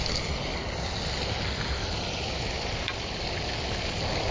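Steady rush of wind on the microphone mixed with the splashing of a pond fountain, broken by one sharp click about three seconds in.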